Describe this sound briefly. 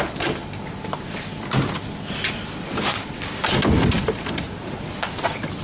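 A door opening and closing, among a few scattered knocks and thuds.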